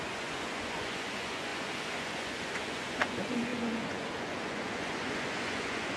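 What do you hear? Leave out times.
Steady rushing noise of storm wind through the redwood forest.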